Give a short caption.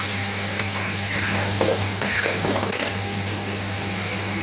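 Lamb curry sizzling in a metal pan over a gas flame while a long metal spoon stirs and scrapes it and the pan is tossed, with sharp clanks of metal on metal now and then. A steady low hum runs underneath.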